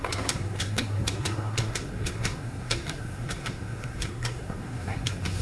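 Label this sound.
computer keyboard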